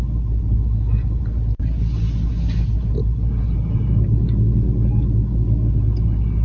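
Car engine running, heard from inside the cabin as a steady low rumble.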